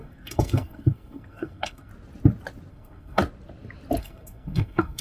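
Irregular knocks and clicks of a small two-stroke outboard motor being set onto an inflatable tender's transom and its screw clamps worked, with a sharp knock at the start and scattered clicks after.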